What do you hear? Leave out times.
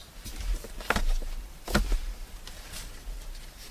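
Objects being handled on a wooden desk.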